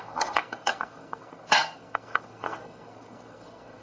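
Plastic slime container handled close to the microphone, its lid being closed with a run of small ratcheting clicks and knocks. One louder knock comes about one and a half seconds in.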